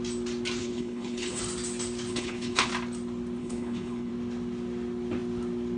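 Microwave oven running with a steady hum, with a few light clicks and knocks from kitchen handling, one about half a second in and a sharper one about two and a half seconds in.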